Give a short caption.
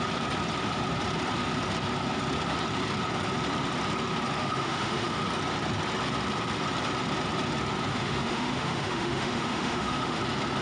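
Small tractor's diesel engine running steadily while its front-mounted reaper cuts pearl millet, with a steady high whine over the engine noise.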